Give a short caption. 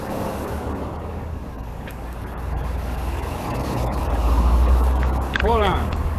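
A car passing close by.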